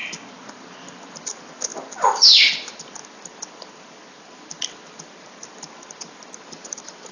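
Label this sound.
keyboard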